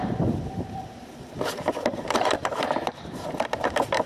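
Handling noise on an airsoft sniper rifle: an irregular run of sharp clicks and clacks, coming in two clusters from about one and a half seconds in to near the end.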